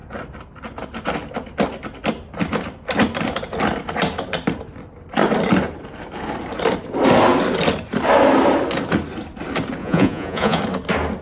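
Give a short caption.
Small diecast metal toy cars clicking and clattering against one another as they slide over a wooden tabletop, in an irregular run of clicks with louder bursts now and then.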